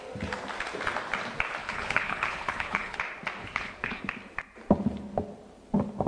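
Audience applauding, a dense patter of claps that dies away after about four and a half seconds, followed by a few scattered knocks and bumps.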